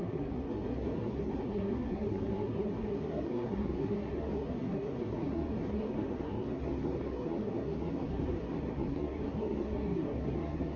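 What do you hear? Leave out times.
Interior hum of a Helsinki city tram standing or barely creeping.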